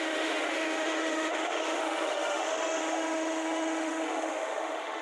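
JCB tracked excavator's diesel engine and hydraulics running steadily with a constant hum as the boom and bucket are raised, easing off slightly near the end.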